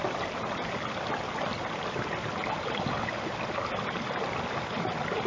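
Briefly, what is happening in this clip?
Small stream of water trickling and splashing steadily.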